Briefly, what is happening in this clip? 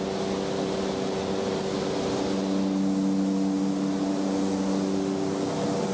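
A motor-driven machine running steadily at constant speed: a hum of several even tones under a loud hiss of air.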